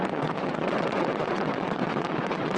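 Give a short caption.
Large aerial fireworks display: a continuous barrage of crackling and popping bursts with sharp bangs, unbroken throughout.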